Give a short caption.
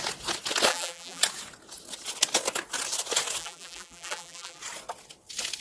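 Old paper wrapper of a pressed pu'er tea brick being crinkled and torn open by hand.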